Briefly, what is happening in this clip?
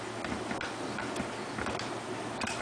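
A pit bull working peanut butter around its mouth, making about fifteen irregular sharp clicks and smacks as it licks and moves about.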